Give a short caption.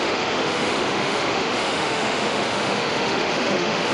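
Water rushing into a canal lock chamber through the upstream gate's sluices as the lock fills to raise the boat: a steady, unbroken rush of falling water.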